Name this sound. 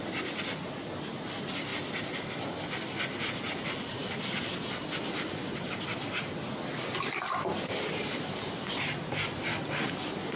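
paintbrush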